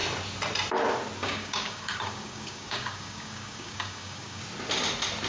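A few short, sharp clicks and taps of hard 3D-printed plastic parts being picked up off a glass print bed and knocked against each other, the loudest about a second in.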